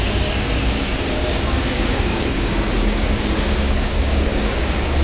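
Kubota Grandel GL30 tractor's diesel engine running steadily: an even low rumble with hiss over it.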